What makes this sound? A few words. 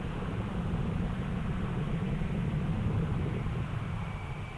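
jet engine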